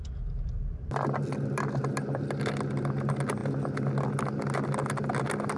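Irregular small metallic clicks and taps of hardware being worked onto a clutch pedal bracket stud with a socket. A steady low hum sets in about a second in and stays under the clicks.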